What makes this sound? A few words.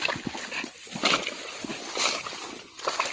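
footsteps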